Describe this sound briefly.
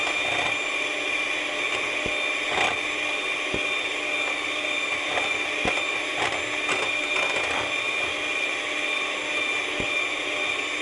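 Electric hand mixer running steadily, its beaters whipping heavy cream, with scattered clicks.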